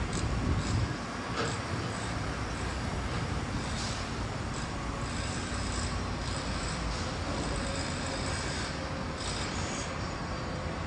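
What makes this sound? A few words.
city ambience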